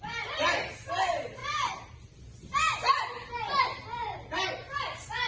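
Several children shouting over one another, short high shouts that rise and fall in pitch, one after another, in a large hall.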